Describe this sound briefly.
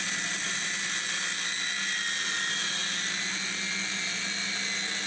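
Harbor Freight angle grinder with a sanding disc, on a CNC gantry, grinding a sheet-metal panel with a steady high whine.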